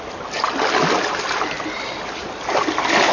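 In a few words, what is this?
river water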